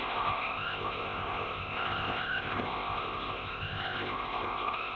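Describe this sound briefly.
Onboard sound of an electric 1/10-scale RC touring car lapping: the motor and gears whine, rising and falling in pitch as the car speeds up and slows, in a pattern that repeats each lap.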